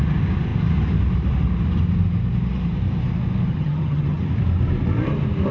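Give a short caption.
Car engine running at low revs as a car rolls slowly past, a steady low rumble.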